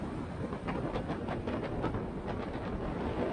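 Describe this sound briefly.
Wind rushing over the microphone and road noise from a motorcycle riding along at speed, steady throughout.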